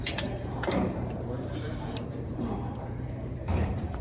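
Gym cable machine clanking as its bar and carabiner are handled and pulled: a sharp knock about a second in and a heavy thud near the end, over a steady low hum.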